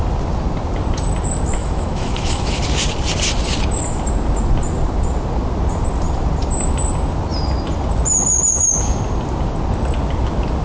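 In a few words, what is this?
bird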